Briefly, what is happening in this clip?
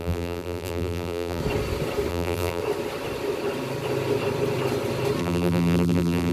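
Steady hum of a running electric machine in a workshop.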